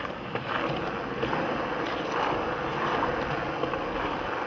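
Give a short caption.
Skateboard wheels rolling on smooth concrete.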